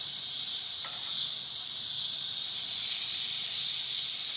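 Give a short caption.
Steady high-pitched chorus of insects, crickets among them, chirring on a summer evening.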